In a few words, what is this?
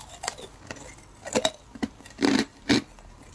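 ice chewing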